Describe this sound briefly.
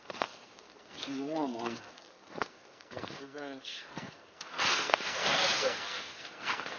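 Snow being dug and scraped away by hand and with a small shovel, with crunching steps in deep snow, in irregular bursts. A few short vocal sounds from the digger break in between.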